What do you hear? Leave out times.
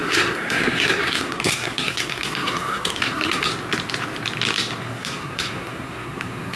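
Knife cutting a block of Velveeta processed cheese into cubes.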